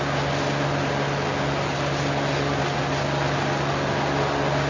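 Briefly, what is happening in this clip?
Steady low hum with an even hiss over it, unchanging throughout: the background noise of the room.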